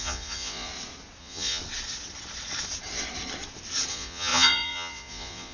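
Cloth wiping and rubbing over a motorcycle's front brake caliper and disc, faint soft scuffing. Near the end a light knock on metal rings briefly with a few clear tones.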